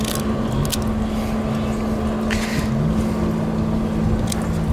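Boat engine running steadily, with a lower note that rises and falls a little, under a few sharp clicks as scissors snip open a mackerel's belly.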